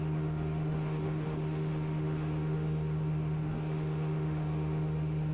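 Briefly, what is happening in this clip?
Motorboat engine running at a steady cruising speed, a constant hum with water and spray noise from the hull cutting through the chop.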